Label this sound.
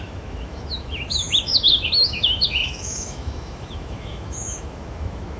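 birds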